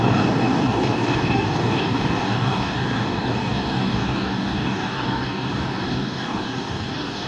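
New York City Subway R142 train pulling out of the station: a short run of stepped, rising traction-motor tones near the start, then the rumble of wheels on the rails fading steadily as the train moves away.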